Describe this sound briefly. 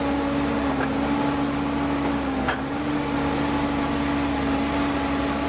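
Caterpillar C7 inline-six diesel engine of a Sandvik DX680 crawler drill rig running steadily at constant speed with an even hum.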